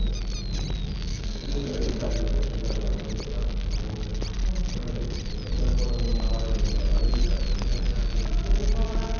spontaneous fermentation at cantillon brewery, brussels
a close-up recording of spontaneous fermentation, as the cantillon brewerys lambic ferments in a large oak cask, and gas and foam escapes around the wooden plug in the top.
Anderlecht, Belgium, 14 January 2012